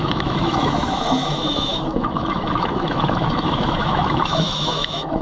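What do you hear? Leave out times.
Scuba regulator breathing heard underwater.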